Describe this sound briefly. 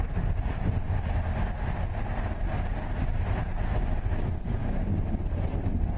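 Passenger train running at speed, heard from its window.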